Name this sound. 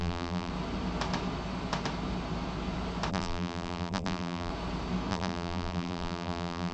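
clicks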